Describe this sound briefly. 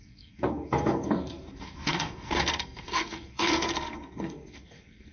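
A metal fork scraping and knocking against a cast iron waffle iron, prying a cooked waffle loose. It comes as a string of short, separate scrapes and clinks.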